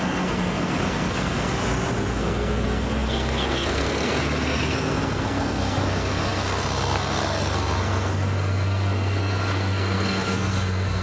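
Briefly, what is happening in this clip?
Diesel engines of farm tractors running as a line of them drives past one after another, a steady low engine hum throughout. The engine notes shift in pitch now and then as individual tractors come by.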